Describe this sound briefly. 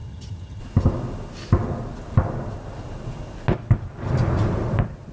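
Aerial fireworks shells bursting: a string of seven sharp bangs.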